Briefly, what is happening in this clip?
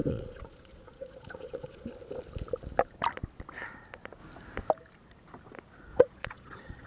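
Water sloshing and splashing around a small fishing boat.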